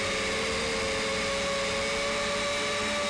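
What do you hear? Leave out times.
RC Leading RC126 camera drone's small electric motors and propellers whining loudly, recorded by its own onboard camera. Two close, steady pitches waver slightly as the motors adjust speed in flight, over a constant rushing hiss.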